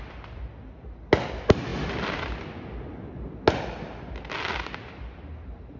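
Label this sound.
fireworks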